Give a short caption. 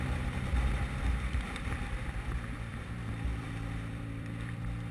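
Motorcycle engine heard from on board while riding.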